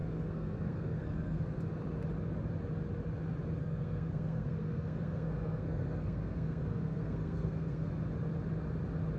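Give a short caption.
Cabin noise inside an Airbus A319 airliner on descent: a steady rush of engine and airflow noise with a constant low hum.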